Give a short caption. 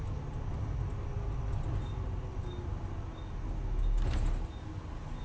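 Diesel bus engine and drivetrain heard from inside the upper deck of a double-decker, running continuously with its note rising and falling as the bus slows and pulls away through roundabouts.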